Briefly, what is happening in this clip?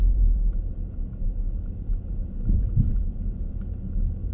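A car driving, with a steady low rumble of road and engine noise.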